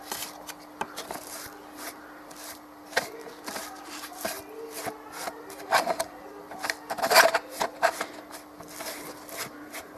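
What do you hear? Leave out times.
Paintbrush dabbing and rubbing acrylic paint onto a plastic bottle vase and its base: irregular scratchy taps and strokes, with a faint steady hum underneath.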